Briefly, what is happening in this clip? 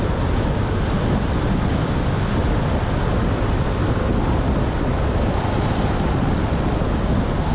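Steady wind buffeting the microphone of a camera riding on a moving scooter, with the scooter's engine and road noise running underneath.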